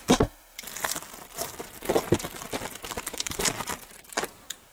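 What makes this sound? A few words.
foil wrapper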